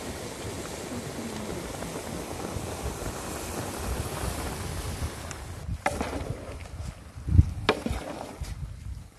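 A steady rushing hiss for about six seconds, which cuts off abruptly. Then a long wooden paddle knocks and scrapes as it stirs salted tomato halves in a large aluminium pan, with one heavy thud about seven and a half seconds in.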